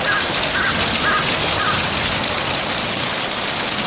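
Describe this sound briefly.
Steady rushing hiss of a small waterfall and stream falling into a rocky pool.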